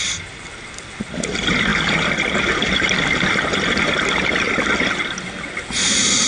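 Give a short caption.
Scuba diver breathing underwater through a regulator.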